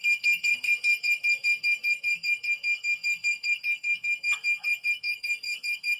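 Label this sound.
buzzer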